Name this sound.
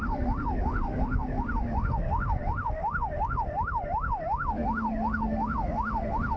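siren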